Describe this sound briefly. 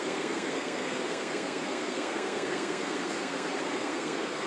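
Steady, even rushing hiss from a subway train standing at the platform with its doors open.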